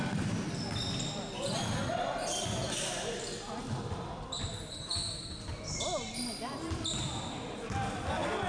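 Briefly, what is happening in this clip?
Basketball bouncing on a hardwood gym floor, with players' voices calling out, echoing around a large hall.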